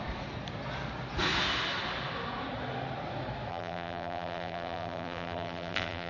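Gym background noise: a steady low rumble with faint distant talk, and a sudden rustling hiss about one and a half seconds in that fades within half a second.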